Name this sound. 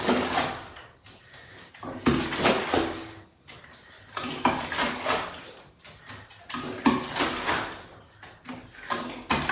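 hand weight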